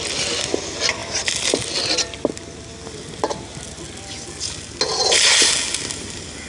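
Metal spatula stirring and turning a whole chicken in sizzling liquid in an iron karahi, with a few sharp clinks of metal on the pan. A louder burst of sizzling hiss comes about two-thirds of the way through.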